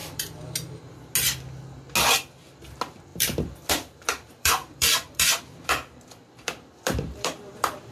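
Metal ladle knocking and scraping against a metal wok as the chunks of fruit flesh in it are stirred and pressed: a run of irregular sharp clinks, coming thickest after about three seconds.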